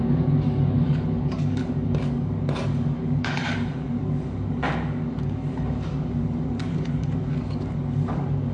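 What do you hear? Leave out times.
Scattered clinks of dishes and cutlery, a dozen or so sharp taps, over a steady low hum.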